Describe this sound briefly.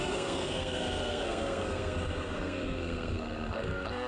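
Single-cylinder four-stroke pit bike engine at steady cruising revs.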